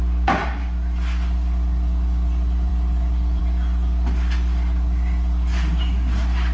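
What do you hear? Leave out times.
Hands kneading a sticky glutinous-rice-flour dough on a floured countertop, soft rubbing and pressing over a steady low hum.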